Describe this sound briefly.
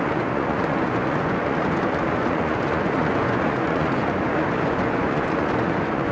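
Kolb ultralight's engine and pusher propeller running steadily in cruise flight, an unchanging drone with a heavy rush of air over the wing-mounted microphone.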